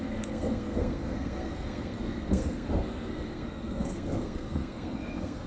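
London Underground District line train running, with a steady rumble and a few short, sharp clicks and rattles.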